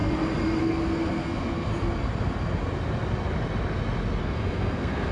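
South Western Railway electric multiple unit pulling away along the platform. Its motor whine rises slightly in pitch and fades out about one and a half seconds in, leaving the steady rumble of wheels on the rails.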